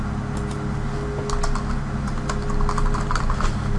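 Computer keyboard typing: a run of quick key clicks, a few at first and then thicker from about one and a half seconds in, faint over a steady low hum.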